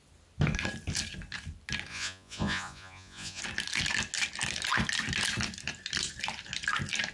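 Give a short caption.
Silicone spatula stirring a wet, bead-filled slime mixture in a glass bowl.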